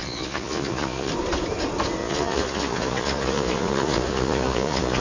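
Small 15-inch gauge steam locomotive, built by the Exmoor Steam Railway Group in 2004, running past close by with its wheels clicking on the rails, growing louder as it draws level.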